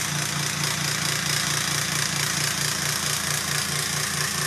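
Benchtop woodworking machine running steadily, its motor giving a strong, slightly pulsing hum under a steady hiss as a flat blank is pushed across it.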